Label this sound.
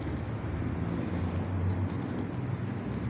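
subway train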